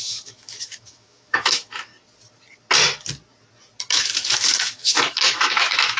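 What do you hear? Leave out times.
A deck of oracle cards being shuffled by hand.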